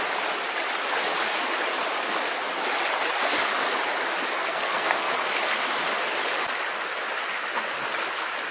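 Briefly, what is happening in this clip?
Sea waves washing on the shore: a steady rush of water that swells and eases slowly.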